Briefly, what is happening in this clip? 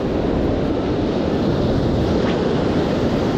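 Steady rush of wind on the microphone mixed with choppy surf breaking and washing on the beach.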